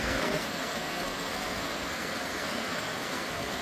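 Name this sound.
model train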